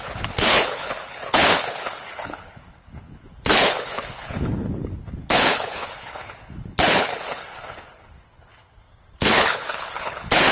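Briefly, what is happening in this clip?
Single semi-automatic rifle shots from a Romanian WASR-10/63 AK in 7.62x39mm, later joined by an AR-15 in 5.56 NATO, each sharp crack trailing off in an echo.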